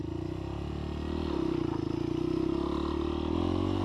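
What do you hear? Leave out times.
Honda dirt bike engine running under way, heard from on the bike, its revs rising and falling with the throttle.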